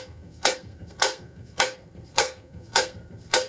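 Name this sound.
mallet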